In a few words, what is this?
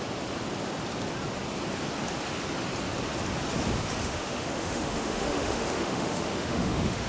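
wind and surf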